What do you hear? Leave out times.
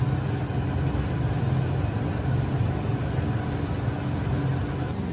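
A steady low motor hum with a few steady tones over it, running on without a break.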